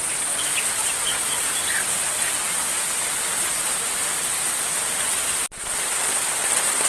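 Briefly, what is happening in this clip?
Steady rain falling on rice paddies and leafy plants, an even hiss.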